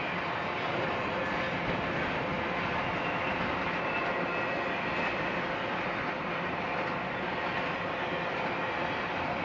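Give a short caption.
Double-stack intermodal freight train's container well cars rolling past: a steady, even noise of steel wheels running on the rails.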